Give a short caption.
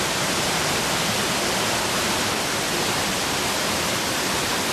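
Loud, steady rush of a mountain brook cascading over boulders and falling through a narrow rock gorge.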